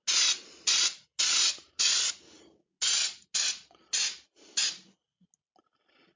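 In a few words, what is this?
aerosol spray can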